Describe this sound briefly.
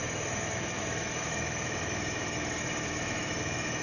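Diesel injector test bench running with a steady mechanical hum.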